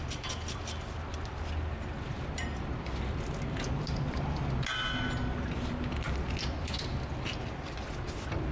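Metal hand tool working a radiator hose clamp: a quick run of sharp ratchet-like clicks at the start, then scattered metal clicks and one loud ringing metallic clink about four and a half seconds in.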